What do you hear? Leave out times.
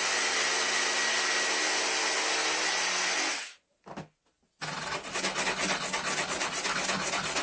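Jigsaw cutting a rounded curve in an MDF panel: a steady motor-and-blade noise with a constant high tone.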